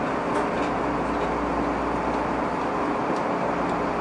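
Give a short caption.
East Rail line electric train standing at a station platform: a steady hum and hiss from the car's onboard equipment and ventilation.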